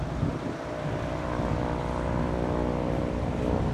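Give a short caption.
Piper PA-46-350P Malibu Mirage's turbocharged Lycoming six-cylinder piston engine and propeller running at taxi power: a steady drone.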